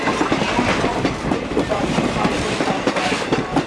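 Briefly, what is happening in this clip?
Passenger coaches rolling past, their wheels clicking over the rail joints.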